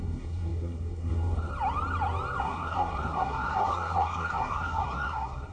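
Emergency vehicle siren in a fast yelp, its pitch sweeping up and down about twice a second. It comes in a little under one and a half seconds in and cuts off just before the end, over a low steady drone.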